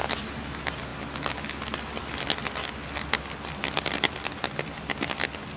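Walking on a wet city sidewalk in rain: irregular sharp ticks of drops and footsteps close by, over a steady low hum of city traffic.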